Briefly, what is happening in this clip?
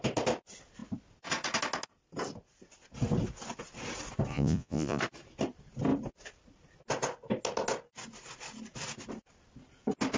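Wooden cabinet parts being knocked together with a mallet, a long run of uneven sharp taps as the dovetail joints are driven home.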